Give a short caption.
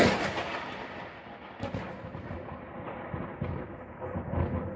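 Close thunderclap.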